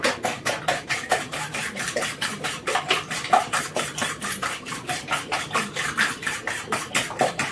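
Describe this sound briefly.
A spoon beating raw eggs in a plastic bowl.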